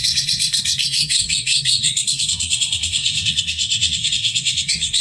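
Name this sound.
lovebird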